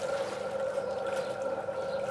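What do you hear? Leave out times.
Water splashing and sloshing as a girl and a cocker spaniel move about in a small above-ground pool. A steady hum holding several fixed pitches runs underneath it and is the loudest sound.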